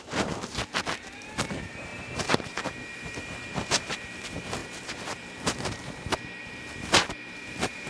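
Elegoo Neptune 4 Max 3D printer running its input shaper resonance test: the print head is shaken by its motors, giving irregular sharp knocks and a whine that rises about a second in and then holds as a steady high tone.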